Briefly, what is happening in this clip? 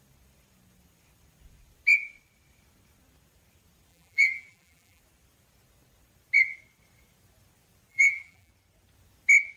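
Small-billed tinamou (inhambu-chororó) singing.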